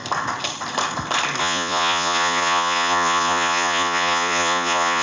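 Audience applauding, a dense patter of clapping that swells about two seconds in.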